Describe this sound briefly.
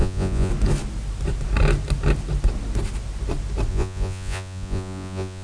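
Steel G-pen dip nib scratching across drawing paper in many short, quick strokes while inking. A faint steady low hum lies underneath.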